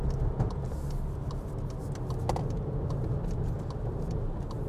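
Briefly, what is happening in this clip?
Cabin noise of a VW Taigo's 1.0 TSI three-cylinder petrol engine and tyres on the move: a steady low rumble at an even level.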